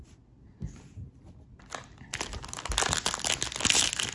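A few faint light clicks, then from about halfway in a foil trading-card pack wrapper being torn open and crinkled, a continuous crackly rustle.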